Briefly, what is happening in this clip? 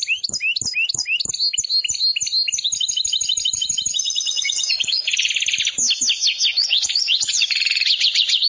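Agate canary singing.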